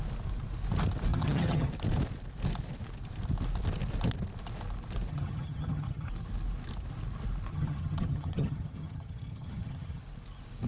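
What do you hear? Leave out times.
Mountain bike riding over a rough, stony trail: a steady low rumble from the tyres with irregular knocks and rattles as the bike jolts over bumps.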